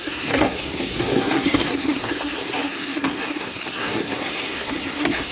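Yeti SB150 mountain bike descending a rough dirt trail: the rear hub's freewheel buzzing steadily while coasting, with tyre noise on dirt and many small rattles and knocks from the bike over the bumps.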